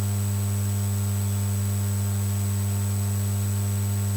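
Steady low electrical hum in the recording, one unchanging low drone with a weaker overtone above it.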